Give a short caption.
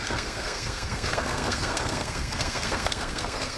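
Mountain bike ridden fast down a dirt trail: wind buffeting the camera microphone, with tyre noise and frequent knocks and rattles from the bike over bumps.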